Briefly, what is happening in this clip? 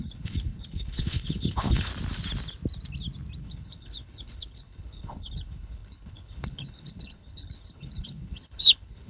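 Chicks peeping in a steady run of soft, high-pitched cheeps, with a hen giving an occasional short cluck and a few bursts of rustling.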